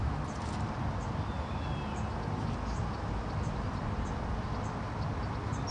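Steady low rumbling outdoor noise, mostly wind buffeting the microphone, with a few faint ticks scattered through it.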